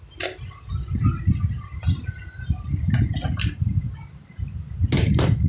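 Light clicks and small metallic clinks as a micro USB charging port and wire are handled in the jaws of diagonal cutters, over a low rumbling handling noise. The clicks come in a few scattered groups, the loudest cluster near the end.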